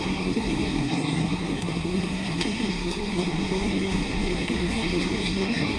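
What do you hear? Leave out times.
Tractor engine running under load while its arm-mounted hedge-cutter flail head spins and cuts a roadside hedge, a steady mechanical drone.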